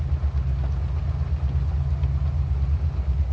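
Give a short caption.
Two TasRail diesel locomotives, 2054 and 2051, hauling a coal train toward the listener.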